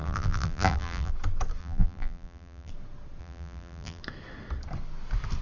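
Computer keyboard keys pressed in a sparse, irregular run of clicks, a handful of keystrokes spread over several seconds.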